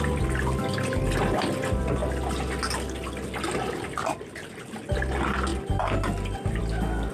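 Tap water running into a stainless steel sink as plastic dishes are rinsed under it, with a few sharp knocks of the dishes being handled.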